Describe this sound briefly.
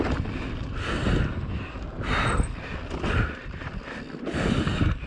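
Giant Reign Advance mountain bike descending a dirt trail at race speed: wind rushing over the microphone, with tyre noise and the bike rattling over bumps in irregular surges.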